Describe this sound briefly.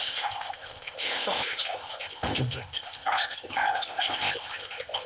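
Dishes being washed by hand: water splashing and pouring in plastic basins, with repeated clinks and knocks of utensils and basins.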